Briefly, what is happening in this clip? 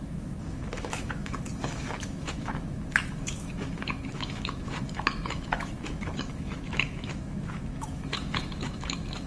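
Close-miked chewing of a mouthful of sausage dipped in cheese sauce, with wet smacks and small sharp clicks scattered throughout over a steady low hum.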